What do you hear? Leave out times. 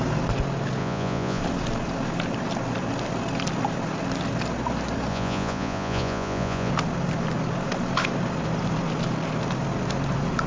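Bakery kitchen ambience: a steady low machine hum with scattered clicks and knocks.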